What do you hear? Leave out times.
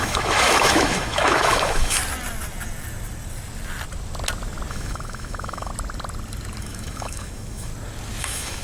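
Legs wading through shallow creek water.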